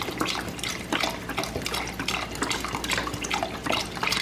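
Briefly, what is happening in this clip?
Chicken broth pouring in a steady stream from a carton into a pot of chunky soup, with many small irregular splashes.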